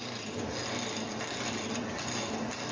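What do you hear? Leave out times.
Hand chisel cutting into a large wooden blank spinning on a wood lathe: a continuous rough scraping and chattering of the tool on the wood, with a steady hum underneath.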